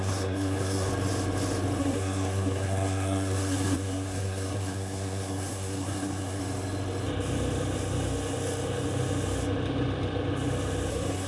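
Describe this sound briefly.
Wire wheel brush spinning in a drill press, scrubbing rust off small steel parts such as screws and a chain held against it: a steady motor hum under the scratchy rasp of the wire bristles.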